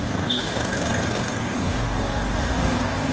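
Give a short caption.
Steady low rumbling background noise, like road traffic.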